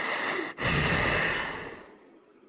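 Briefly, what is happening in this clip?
A person breathing close to the microphone.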